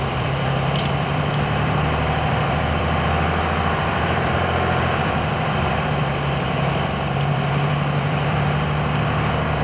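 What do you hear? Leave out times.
DAF city bus diesel engine running and pulling away, its pitch stepping up and down as it changes speed through the gears.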